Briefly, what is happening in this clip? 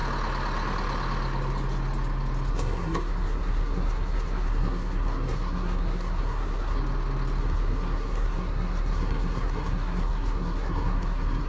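DT-75 crawler tractor's diesel engine running steadily under load, heard from inside the cab while the dozer blade pushes soil, with occasional knocks.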